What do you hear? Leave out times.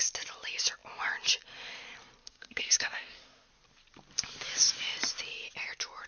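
Close, soft whispering into a microphone, ASMR-style, with short pauses between phrases.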